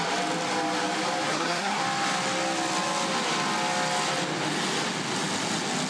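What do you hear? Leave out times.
Several demolition derby car engines revving hard at once, pitches rising and falling over one another.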